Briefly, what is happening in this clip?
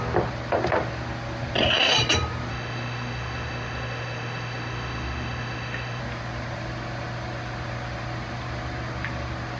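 Metal clinks and knocks from a mini tire changer and the wheel on it being handled.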